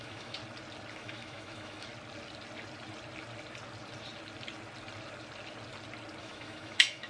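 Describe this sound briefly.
Eating crab by hand: scattered sharp clicks and cracks of shell and fork on the plate.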